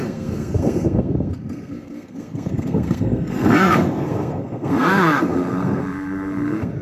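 Dirt bike engine revved three times, each rev rising and falling in pitch, as the rider lifts the front wheel into a wheelie. Near the end it holds a steady pitch for about a second.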